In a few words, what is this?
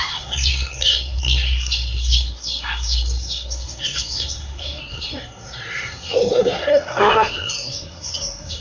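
birds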